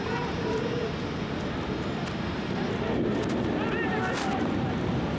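Pitch-side football match ambience: a steady rumbling noise, with players' shouts about three to four seconds in and a single sharp knock just after.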